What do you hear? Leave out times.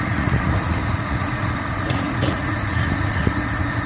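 Diesel engine of a stationary rail maintenance vehicle idling steadily.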